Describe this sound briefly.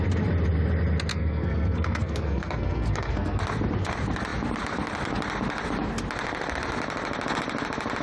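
Ride in a military vehicle: the engine rumbles and the cab rattles with scattered sharp knocks.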